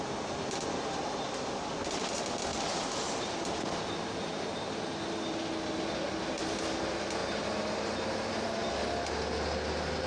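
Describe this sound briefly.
Inside a Wright Eclipse single-deck bus on the move: steady engine and road noise, with the engine note rising and falling. Bursts of clicks and rattles come several times.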